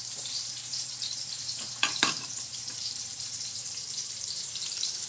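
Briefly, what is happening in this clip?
Chopped white onions sizzling in a little cooking oil in a metal wok as they are sautéed to soften, with a spatula scraping and knocking against the wok as they are stirred.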